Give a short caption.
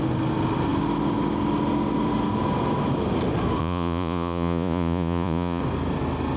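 Motorcycle engine running under way.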